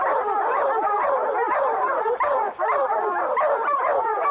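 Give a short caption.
A pack of young bear hounds barking and bawling treed together at the base of a tree, the sign that a bear is held up the tree.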